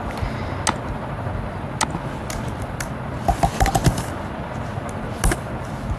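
Computer keyboard being typed on: a few separate keystrokes, a quick run of about five keystrokes about three and a half seconds in, and one louder keystroke near the end.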